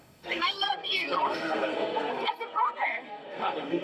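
Restaurant chatter: several people talking at once in a dining room, starting about half a second in.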